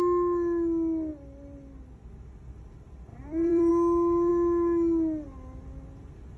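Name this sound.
dog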